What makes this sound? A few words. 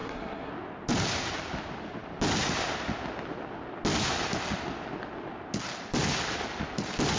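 fireworks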